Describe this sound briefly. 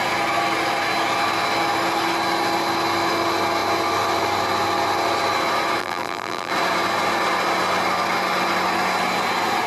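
A 16-ton generator rotor spinning steadily on a soft-bearing balancing machine during a balancing run, belt-driven by an electric motor: an even running whir with a thin high whine over it.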